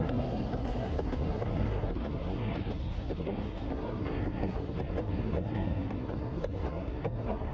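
Wind buffeting the microphone over the rumble of electric skateboard wheels rolling on pavement, with scattered sharp clicks.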